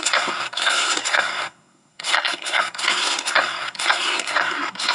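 Battery-powered Baby Alive doll's motorized mouth and eye mechanism whirring as she chews on a spoon, with a click about twice a second. It cuts out briefly about halfway through, then runs on.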